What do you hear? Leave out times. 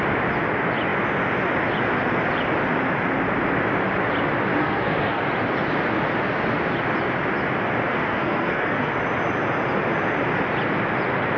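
Steady, even roar of the Rhine Falls' rushing water, with small birds chirping now and then over it.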